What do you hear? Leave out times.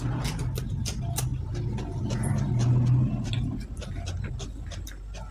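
Close-up eating sounds.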